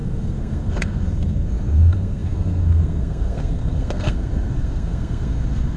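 Steady low rumble of a Ford car's engine and tyres heard from inside the cabin as it drives slowly, swelling briefly about one and a half seconds in, with a couple of faint clicks.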